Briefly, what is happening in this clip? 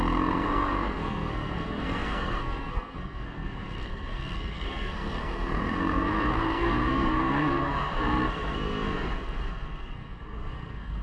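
Motocross dirt bike engine revving up and easing off again and again, its pitch rising and falling as the bike accelerates and brakes round the track, heard through a helmet-mounted camera.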